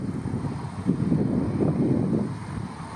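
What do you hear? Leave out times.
Wind buffeting the microphone: an uneven low rumble that swells and eases in gusts.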